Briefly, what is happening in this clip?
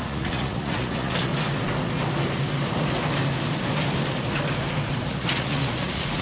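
A heavy diesel engine idling.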